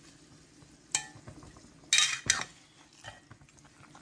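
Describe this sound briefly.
Raw chicken pieces being mixed with chopped onion, peppers and curry seasoning in a cooking pot: irregular clinks and knocks against the pot, over a steady low hum.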